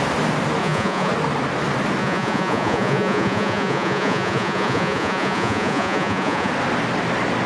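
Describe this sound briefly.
Steady road traffic on a multi-lane road: cars passing with continuous engine and tyre noise, and a low engine hum swelling now and then as vehicles go by.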